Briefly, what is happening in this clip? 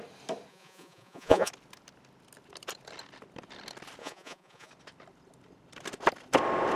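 Scattered metal clicks and a sharp knock as a tool holder is set on a lathe's quick-change tool post and locked down.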